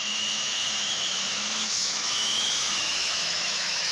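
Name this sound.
diesel truck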